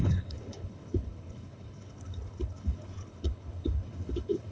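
Workshop handling noises around a drill press: one sharp knock just after the start, then light scattered clicks and taps.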